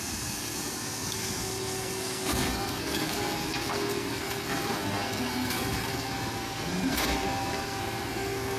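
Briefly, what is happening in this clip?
Pak-Mor rear loader garbage truck's diesel engine running with a steady hydraulic whine as the packer blade cycles, compacting construction and demolition waste. Wood and debris in the hopper crack and bang sharply several times as they are crushed.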